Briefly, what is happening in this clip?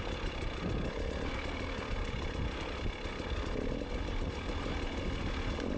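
Dirt bike engine running as the bike rides along a rough trail, heard from on the bike itself.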